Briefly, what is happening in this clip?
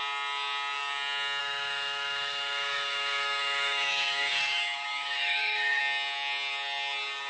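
Electric hair clipper running continuously with a steady buzzing hum.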